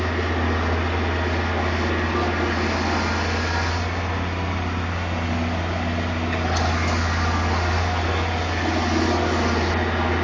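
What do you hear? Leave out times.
Caterpillar 225 excavator's diesel engine running steadily.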